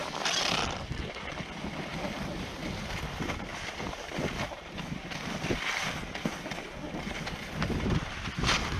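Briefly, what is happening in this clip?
Skis sliding and scraping over groomed snow, with wind rushing on the microphone; several louder swishes stand out.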